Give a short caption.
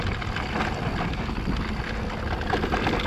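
Mountain bike ridden along a dirt singletrack, heard from a bike-mounted action camera: steady wind buffeting on the microphone over tyre rumble and the bike rattling on the rough trail.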